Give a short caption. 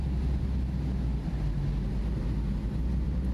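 Car cabin noise while driving on a rain-wet road: a steady, loud low rumble of engine and tyres.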